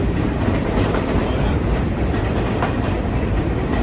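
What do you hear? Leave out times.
Vintage New York subway train of R33 and R36 cars running on the rails, with a steady rumble and scattered clicks from the wheels.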